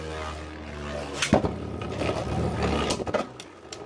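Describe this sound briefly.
Beyblade Burst spinning tops whirring and scraping across a plastic stadium floor, with many sharp clacks as they strike each other and the stadium wall.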